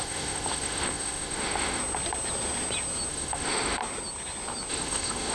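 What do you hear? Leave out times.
Cow grazing, tearing off grass in short, irregular snaps, with small birds chirping faintly.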